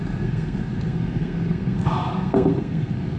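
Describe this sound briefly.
A man takes a long drink of beer from a glass over a steady low room hum.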